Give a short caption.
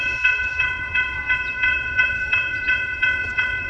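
Norfolk Southern freight locomotive's air horn sounding the grade-crossing signal: two long blasts and a short one.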